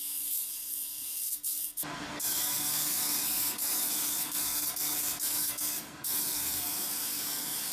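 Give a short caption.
DeVilbiss GTi Pro spray gun hissing steadily as compressed air atomises blue base coat.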